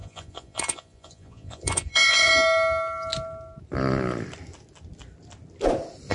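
Small clicks and handling noises of a fish being unhooked from a handline, with one clear metallic clang about two seconds in that rings for over a second, followed by a short low buzz.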